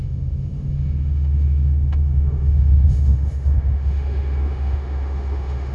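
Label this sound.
car engine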